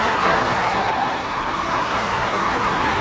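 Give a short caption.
Budapest M1 (Millennium Underground) metro train running through the tunnel.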